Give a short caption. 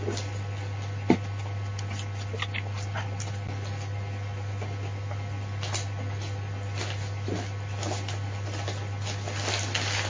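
Close-up eating sounds: a man chewing and smacking his lips while his fingers pick at rice and fish on a crackly paper wrapping, heard as scattered small clicks and wet smacks.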